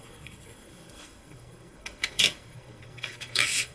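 Colored pencils being handled: a few light clicks and knocks about two seconds in, then a short scratchy rustle.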